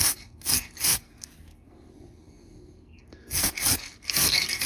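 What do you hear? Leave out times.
Aerosol spray paint can hissing in runs of quick short bursts.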